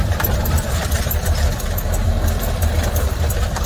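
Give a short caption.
Semi-truck diesel engine, an International with a MaxxForce 13, running at low speed while the truck rolls slowly, heard from inside the cab as a steady low rumble.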